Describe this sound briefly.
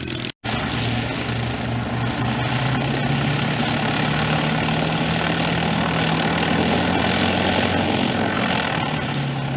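Spitfire fighters' Rolls-Royce Merlin V12 piston engines running at low power on the ground, a steady low drone.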